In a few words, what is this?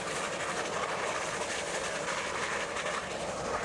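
steam train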